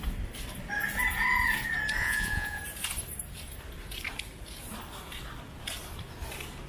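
A rooster crowing once, a single call of about two seconds starting about half a second in, over footsteps on a wet street and low wind rumble on the microphone.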